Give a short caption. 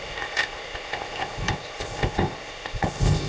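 Light clicks and taps of small screws and a small part being handled against a wooden crib frame.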